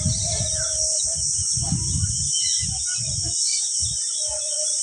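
A steady high insect trill with scattered short chirps of small birds, under low rumbling knocks on the microphone that are strongest in the first second and thin out toward the end.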